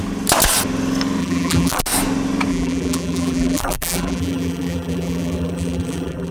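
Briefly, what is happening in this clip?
Pneumatic nail gun firing nails into cedar porch-post wrap boards: sharp, irregular shots, some in quick pairs, over a steady low hum.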